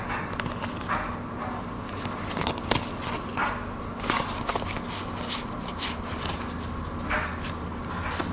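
Pokémon trading cards handled and flipped through: a run of short flicks and slides of card against card, irregular, a few every second.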